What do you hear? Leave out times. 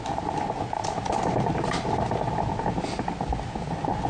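Stroller rolling across a hardwood floor: its wheels and frame rattle and click steadily, with a few low thumps.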